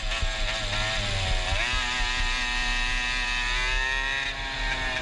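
Go-kart engine fitted with a stinger exhaust, running hard on the track. Its pitch dips sharply about one and a half seconds in, climbs back, then sags slowly toward the end.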